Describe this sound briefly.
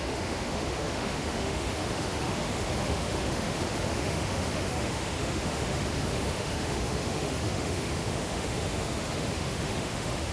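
Great Falls of the Passaic River, a large waterfall, rushing steadily with an even, unbroken roar of falling water.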